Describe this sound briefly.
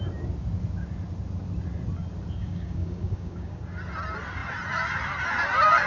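A large flock of geese honking, many calls overlapping into a continuous din.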